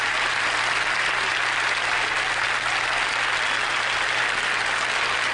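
Audience applauding on a live gospel record: dense, steady clapping that holds at one level.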